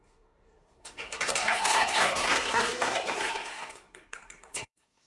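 Applause with cheering voices rising and falling, starting about a second in and dying away near the end.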